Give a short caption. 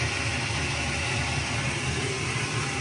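High-level toilet cistern refilling after a flush: a steady rushing hiss of water with a low hum from the pipes.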